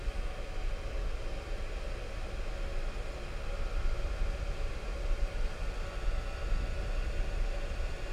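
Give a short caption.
Diesel air heater running steadily at level 6, its blower pushing a strong stream of air out of the hot-air outlet, with a low rumble and a faint steady whine.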